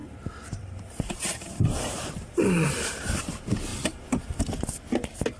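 Hard plastic dashboard trim being handled and pushed into place under the dash: an irregular run of clicks, knocks and scrapes, with a short falling squeak about two and a half seconds in.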